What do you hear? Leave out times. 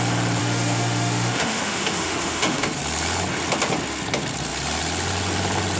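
Rolls-Royce V12 piston aero engine running on a stand with its propeller turning: first at a steady speed.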